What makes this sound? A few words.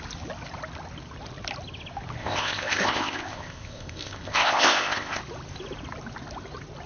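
water splashing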